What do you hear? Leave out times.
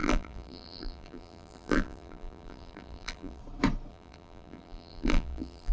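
Screwdriver and hard plastic vacuum-cleaner handle housing clicking and knocking as a screw is driven into the top of the handle: a series of sharp, irregular clicks.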